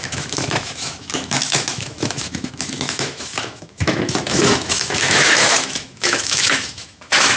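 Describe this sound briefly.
Cardboard shipping box being unpacked: the plastic strapping is cut and pulled off, the box is opened and foam packing is handled. The result is an irregular run of crackling, scraping and clicking handling noises with brief pauses.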